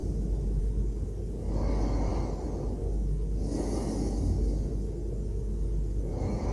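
Slow, quiet breathing, probably through the nose, with a soft breath every two seconds or so, alternating between a higher hiss and a lower rush, over a low steady hum.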